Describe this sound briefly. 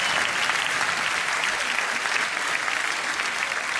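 An arena crowd applauding.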